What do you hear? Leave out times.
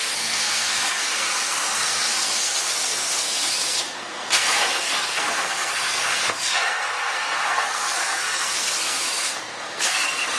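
Hypertherm Powermax plasma cutter on a CNC table, its arc hissing steadily as it cuts quarter-inch metal plate.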